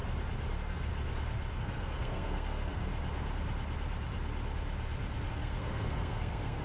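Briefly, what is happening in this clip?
Sailboat's inboard engine idling steadily while the boat creeps up to a mooring ball.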